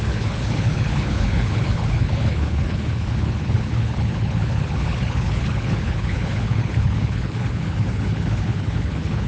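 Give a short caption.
A vehicle's engine running steadily, heard from inside the vehicle, a low rumble under an even hiss.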